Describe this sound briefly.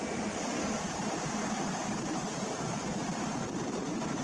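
Diesel engines of a Caterpillar 637E twin-engine motor scraper running steadily as the machine travels across the cut.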